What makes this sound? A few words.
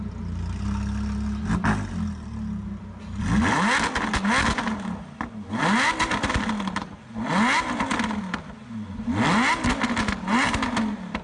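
car exhaust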